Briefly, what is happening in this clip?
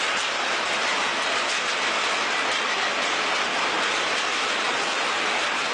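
Machinery of a twin-screw extruder snack production line running: a steady, even noise with faint scattered ticks.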